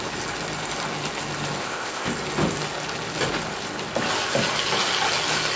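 Food sizzling in a non-stick frying pan on an induction hob, with a spatula scraping and stirring it now and then. The sizzle grows brighter about four seconds in.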